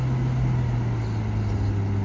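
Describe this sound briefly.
Diesel dump truck engines running, their pitch stepping up and down a few times as a truck raises its bed to tip its load of soil.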